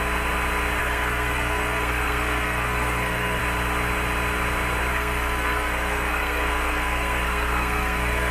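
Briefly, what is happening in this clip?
Steady hum and hiss of an open Apollo spacecraft-to-ground radio channel with no one talking, with a few constant tones running through it.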